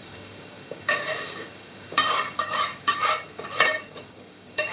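Metal spoon scraping and knocking against the inside of a non-stick frying pan as thick meat gravy is scraped out. About a second in, a quick, uneven series of scrapes begins, each with a short metallic ring.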